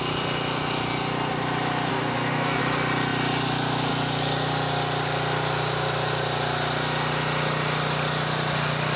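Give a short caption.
The Ryetec Eco 80 log splitter's 6.5 hp petrol engine running steadily.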